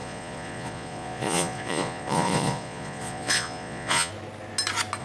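A metal utensil clinking and scraping against a stainless steel bowl while turning a ball of blood sausage in beaten egg. There are about ten irregular clinks, some ringing briefly, starting about one and a half seconds in.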